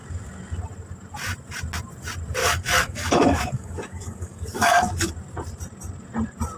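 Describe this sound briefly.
A gloved hand pressing and shifting a semolina flatbread on a dry iron tawa: scattered short taps, scrapes and glove crinkles at irregular intervals.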